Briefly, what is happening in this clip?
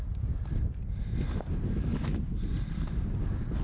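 Wind buffeting the microphone in a gusty, low rumble, with scattered light clicks and knocks.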